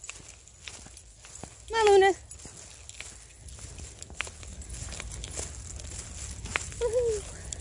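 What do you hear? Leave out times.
Footsteps walking on a muddy woodland trail, with four short voice calls.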